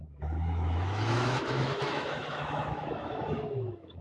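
Toyota 4x4's engine revving hard under load on a steep dirt climb, the pitch rising through a long burst from about half a second in and falling away near the end, with a hiss of loose dirt thrown by the spinning tyres.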